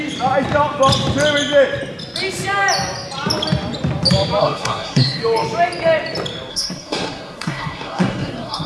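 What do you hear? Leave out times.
Basketball game play on a wooden court in a large, echoing sports hall: the ball bouncing as it is dribbled, short high squeaks of shoes on the floor, and players calling out to each other.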